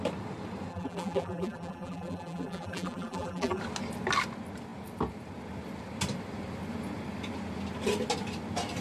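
Wooden spatula stirring whole crabs in a wok, their shells knocking and scraping against the pan in scattered clicks, with a cluster of knocks near the end. A steady hiss from the hot, simmering pan runs underneath.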